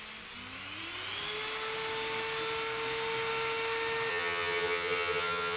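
Black & Decker RT18 rotary tool running free with no load, driving a flexible-shaft handpiece: its motor whine climbs steeply as the speed is turned up from low to high, holds a steady high whine, then winds down near the end.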